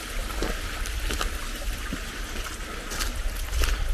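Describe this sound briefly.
A small mountain stream trickling steadily, with footsteps crunching over stones and leaf litter.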